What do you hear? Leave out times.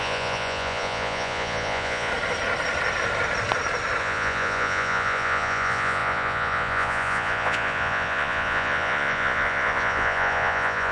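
HO-scale model diesel locomotive running along the layout's track.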